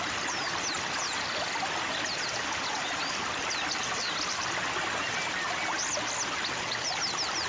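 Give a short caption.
Steady rush of running water, a stream or waterfall, with small songbirds chirping over it: scattered high, brief notes, quick downward-sweeping chirps and a few short trills.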